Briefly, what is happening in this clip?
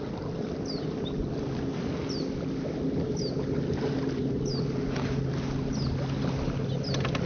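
A steady low hum with wind on the water.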